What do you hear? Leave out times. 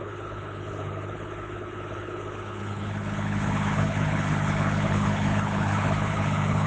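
A mini excavator's engine running steadily.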